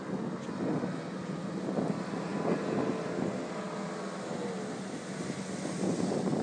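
Water-ski race boat engines running slowly on the water, a steady low drone, with wind buffeting the microphone.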